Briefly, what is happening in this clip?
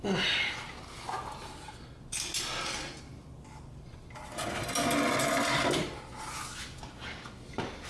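Irregular metal clanks, knocks and rattles from a car's exhaust pipe and muffler being worked loose and handled by hand.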